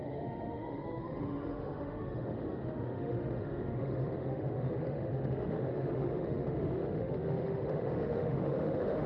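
Underground train accelerating: the electric motor whine rises steadily in pitch over a dense rumble of wheels on rail, growing a little louder toward the end.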